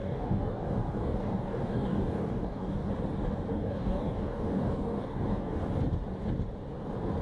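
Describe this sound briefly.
Steady road noise of a car driving along a highway, heard from inside the cabin: engine and tyre noise running continuously.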